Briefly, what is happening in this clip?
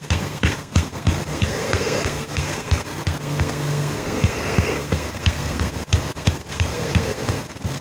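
Irregular small clicks and rustling from a hand stroking a sleeping dog's belly.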